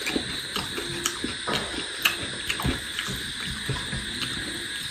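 Eating rice and mutton curry by hand from a metal plate: faint, irregular wet clicks and squelches of fingers mixing rice with gravy, with chewing.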